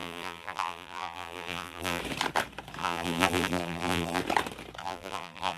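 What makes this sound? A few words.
plastic balls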